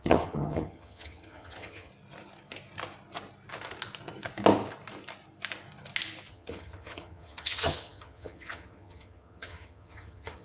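Plastic cling film crinkling as it is stretched over a glass bowl and pressed down around the rim: a run of irregular small crackles, with louder crackles about half a second, four and a half and seven and a half seconds in.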